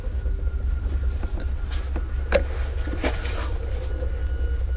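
Low steady rumble with a few faint scuffing footsteps on rocky, leaf-strewn steps, about two to three and a half seconds in.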